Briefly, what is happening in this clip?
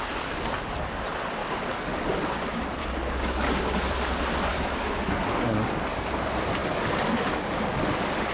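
Wind buffeting the microphone in uneven gusts over a steady wash of sea waves.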